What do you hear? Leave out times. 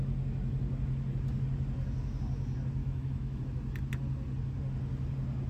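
Steady low hum and rumble inside an Audi S6 cabin.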